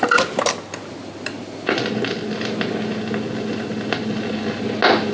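RCA EY-4 45 rpm record changer cycling between records. Its mechanism makes a few scattered mechanical clicks and knocks, and a faint steady low hum comes in about two seconds in.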